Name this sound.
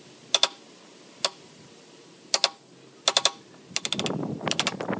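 chisel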